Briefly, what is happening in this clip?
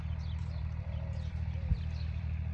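Steady low drone of an engine running, even and unchanging.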